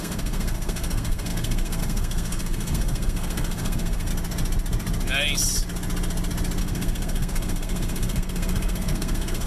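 Volkswagen Mk6 TDI common-rail turbodiesel engine heard from inside the cabin while driving at light load around 2,000 rpm: a steady low drone with road noise, starting suddenly a moment in. A short rising chirp comes about five seconds in.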